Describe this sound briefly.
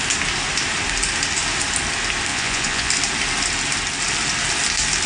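Sliced potatoes and minced beef frying in oil in a stainless steel pan: a steady sizzle with scattered crackles and pops.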